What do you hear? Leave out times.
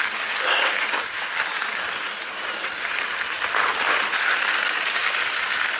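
Mountain bike tyres rolling and crunching over a dry, loose dirt trail while climbing, with scattered small ticks of grit and stones under the wheels.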